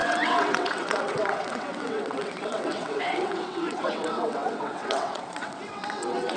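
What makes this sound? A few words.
shouting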